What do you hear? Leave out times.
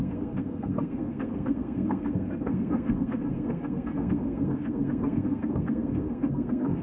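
A boat engine runs steadily.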